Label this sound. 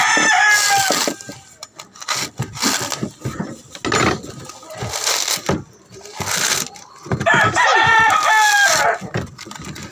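rooster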